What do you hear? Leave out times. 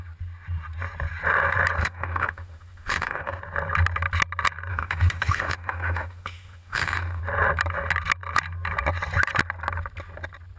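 Handling noise on a camera mounted on a paintball marker: stretches of low rumbling with rapid rattling clicks and knocks as the marker is shifted about, broken by a few short quieter gaps.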